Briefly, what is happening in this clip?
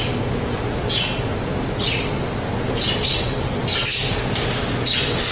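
Paper rustling as sheets are handled: short soft scratchy rustles throughout.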